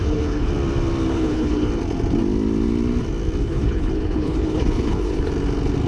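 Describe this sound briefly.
1987 Yamaha YZ125's two-stroke single-cylinder engine running under way on a dirt trail, its pitch rising and falling as the throttle is opened and rolled off, with several brief dips where the revs drop.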